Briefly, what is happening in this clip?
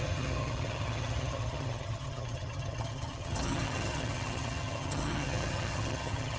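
Buell XB9S Lightning's air-cooled 45-degree V-twin idling steadily.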